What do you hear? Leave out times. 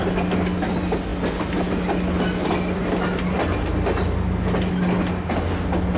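Passenger cars of a steam-hauled train rolling past, wheels clicking over the rail joints.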